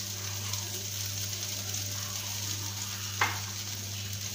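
Chopped onions frying in oil make a steady sizzle in the pan while milk mixed with cornflour is poured in. There is a steady low hum underneath, and a single sharp clink comes about three and a half seconds in.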